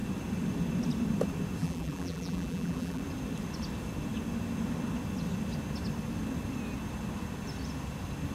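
Outdoor background: a steady low rumble with faint, scattered short chirps of small birds.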